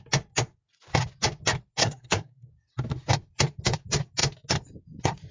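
Claw hammer striking a concrete nail set on a washing machine's rusted pulsator screw, quick repeated blows about five half a second in three runs, with short pauses about a half and two and a half seconds in. The blows drive the seized screw down to free the gear case.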